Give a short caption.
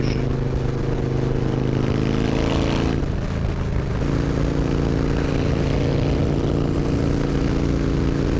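Harley-Davidson Low Rider S's 110-cubic-inch V-twin running at highway speed under a rider, with rumbling wind noise.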